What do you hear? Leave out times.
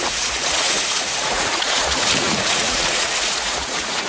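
Sea water splashing and rushing as a shark lunges through the surface, a steady, noisy wash of spray.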